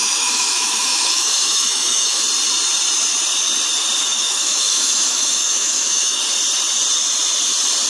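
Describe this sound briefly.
Torch flame hissing steadily as it heats a brazed copper refrigerant line joint on a compressor to sweat it loose.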